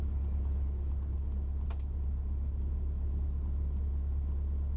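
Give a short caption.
Cessna 152's four-cylinder Lycoming engine and propeller running steadily at low taxi power, heard inside the cockpit as a loud low drone.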